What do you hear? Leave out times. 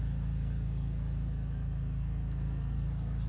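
Honda portable generator engine running with a steady low hum.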